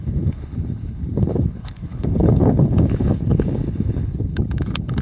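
Rumbling wind on the microphone and water being stirred by hands as a sea trout is lowered into a shallow rock pool for release. Several sharp splashes or clicks come near the end.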